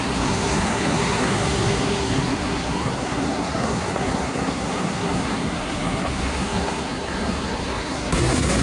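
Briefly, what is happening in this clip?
Ocean surf breaking on a rocky shore, a steady rushing, with wind gusting on the phone's microphone in low rumbles.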